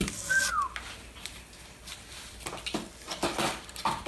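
Handling of a cardboard shipping box and the plastic wrapping inside it: a few short knocks, scrapes and rustles, clustered about three to four seconds in. Near the start there is one short high squeak that falls in pitch.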